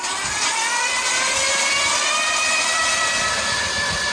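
Power ice auger whining as it drills a hole through lake ice, its pitch rising over the first couple of seconds and then holding steady.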